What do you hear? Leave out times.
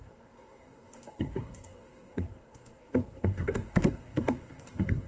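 Computer keyboard keys and mouse buttons clicking while shortcuts are entered in 3D software.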